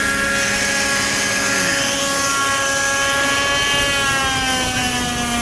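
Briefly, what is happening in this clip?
Radio-controlled model helicopter engines running with a steady, high whine.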